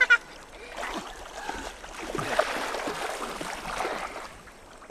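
River water splashing and churning as a child moves about waist-deep in it, loudest about halfway through, with a short high-pitched shout from a child right at the start.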